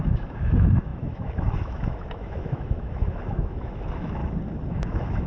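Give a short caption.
Wind buffeting the microphone.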